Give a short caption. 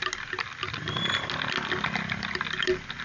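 Raindrops striking close to the microphone, heard as a continuous stream of irregular, rapid ticks and taps.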